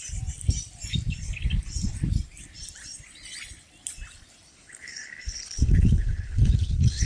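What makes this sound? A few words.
wind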